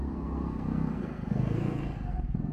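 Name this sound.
engine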